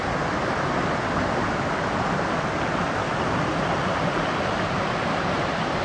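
Stream running over rocks: a steady, even rush of water.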